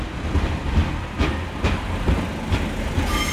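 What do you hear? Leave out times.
Class 144 Pacer diesel multiple unit passing close by over a level crossing.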